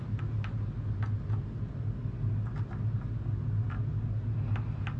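Felt marker drawing on bare wood, about a dozen short, irregularly spaced scratchy strokes, over a steady low hum.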